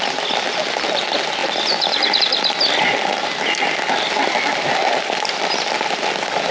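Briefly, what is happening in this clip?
Steady rain falling on a pond, a dense patter of drops hitting the water.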